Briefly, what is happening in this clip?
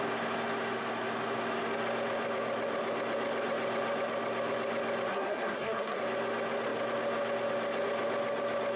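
Rotary phase converter and Giddings & Lewis horizontal boring mill running: a steady electric hum made of several even tones.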